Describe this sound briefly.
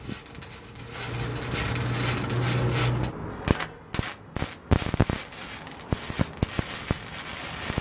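Arc welding a steel smoke-stack pipe into the smoker's tank: a steady crackle and sizzle of the arc that stops and starts again a few times.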